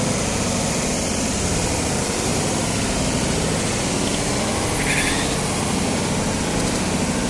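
Steady rush of a fast mountain stream, an even hiss without rhythm. A brief high sound breaks through about four and a half seconds in.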